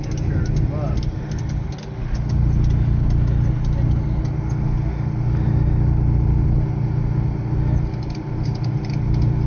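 A steady low motor drone runs throughout, with scattered sharp clicks and faint voices.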